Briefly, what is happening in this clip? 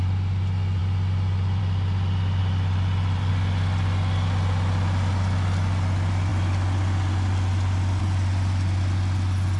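John Deere 4020 tractor's six-cylinder engine running steadily under load while pulling a six-row corn planter.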